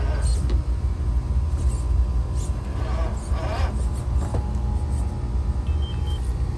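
Electric motor and geared drivetrain of a Traxxas TRX-4 RC crawler whirring in short spurts as it crawls over large river rocks, with its tyres scrabbling on the stones, over a steady low rumble.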